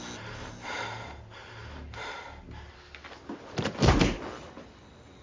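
Low, swelling dramatic score, then one loud, sudden heavy hit with a whoosh about three and a half seconds in.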